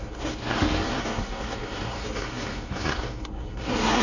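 Rustling of a black fabric drawstring helmet bag and crinkling plastic wrap as a full-size football helmet is handled and pulled out by hand. The noise is loudest about three and a half seconds in.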